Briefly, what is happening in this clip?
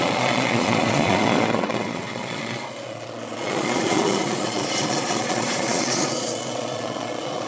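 Band saw cutting through wood, its motor running under the noise of the blade in the cut.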